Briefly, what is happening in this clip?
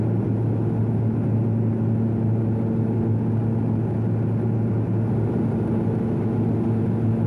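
Cabin noise of a Pilatus PC-12 climbing after takeoff: its single Pratt & Whitney PT6A turboprop and propeller make a loud, steady drone with a low propeller hum and its overtones over a rushing rumble.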